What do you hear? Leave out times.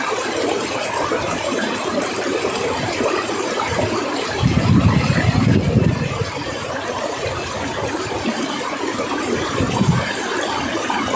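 Shallow river rushing steadily over rocks. Several gusts of wind buffet the microphone.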